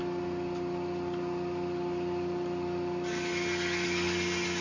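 Corley circle sawmill's large circular blade spinning with a steady hum. About three seconds in, the blade bites into the log and a loud cutting hiss joins the hum as it saws off a board.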